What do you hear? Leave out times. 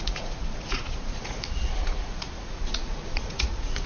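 Scattered small clicks and taps of hands working on motorcycle wiring and plastic connectors.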